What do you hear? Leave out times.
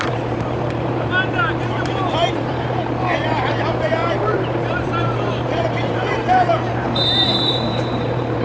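Spectators talking and calling out at a soccer game, scattered voices over a steady low hum.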